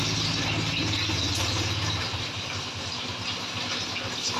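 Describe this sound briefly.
Fish frying in hot oil in a pan, a steady sizzling hiss.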